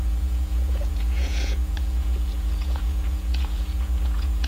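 A short slurp of noodles about one and a half seconds in, then chewing with small mouth clicks, over a steady low electrical hum.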